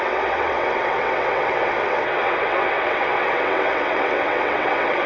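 CB radio receiver putting out a steady rush of static with no voice on it, while a strong signal holds the set's signal meter high.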